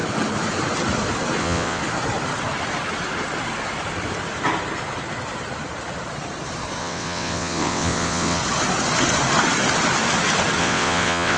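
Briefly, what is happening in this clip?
Outdoor city street noise: a steady rushing haze like road traffic, rising and falling a little.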